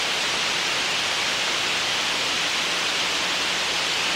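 Steady, even hiss of background noise with no distinct events. The strokes of the silicone pastry brush make no sound that stands out.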